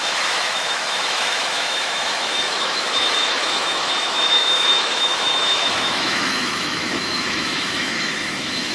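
Turbofan jet engines of a C-5M Super Galaxy running on the ramp: a steady rushing noise with a thin, high, steady whine.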